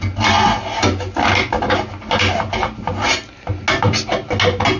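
Screwdriver blade scraping and clicking against a 3D-printed plastic insert inside a thin sheet-metal downpipe: irregular scrapes and small knocks, with a quick run of sharper clicks near the end.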